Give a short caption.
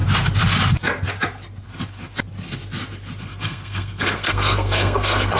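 A chef's knife cuts through a raw cabbage on a plastic cutting board in a quick run of crunching strokes.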